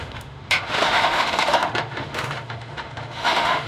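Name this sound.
snail shells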